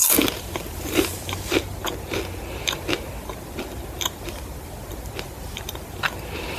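Someone biting into a Brad's Raw Crunchy Kale Chip, with one sharp crunch about a quarter second in. Close-up chewing follows, with small irregular crackles of the dry chip that thin out after about four seconds.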